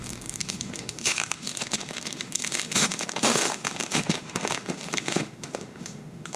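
A foil-lined Pokémon trading card booster pack being torn open and its wrapper crinkled as the cards are pulled out: quick crackling, thickest in the middle and dying away near the end.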